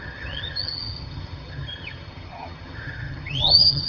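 Shepherd's whistle commands to a working sheepdog: a rising whistle early on, a short falling one about halfway, and a louder rising whistle near the end that levels off and is held at the top.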